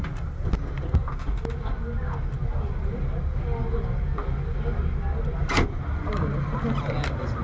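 Handling noise from a camera being moved and rubbed: a heavy low rumble with scattered clicks and one sharp knock about five and a half seconds in. Under it is muffled crowd chatter.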